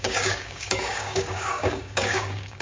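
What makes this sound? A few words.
stirring pan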